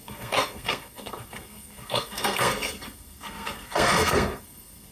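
A few small clicks and knocks, then a short scraping rustle about four seconds in: handling noises in a small room.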